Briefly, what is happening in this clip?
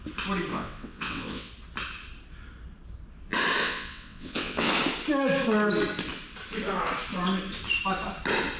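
Pickleball rally: a hard paddle striking a hollow plastic ball, with the ball bouncing on the court, gives sharp pops at irregular intervals, some of them loud. Voices come in between the hits.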